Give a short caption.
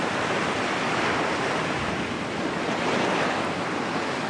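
Ocean surf.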